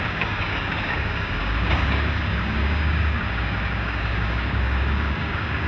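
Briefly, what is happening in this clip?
Caterpillar wheel loader's diesel engine working as the loader pushes a pile of sand with its bucket, the engine speed rising and falling several times under load, with other heavy equipment running.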